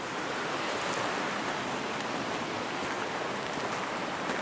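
Creek water running: a steady, even rush with no breaks.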